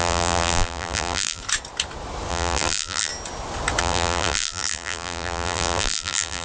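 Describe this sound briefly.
A series of sharp, loud clicks or knocks.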